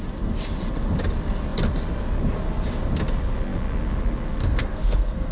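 Car cabin noise while driving: a steady low rumble of road and engine, with a few faint clicks scattered through it.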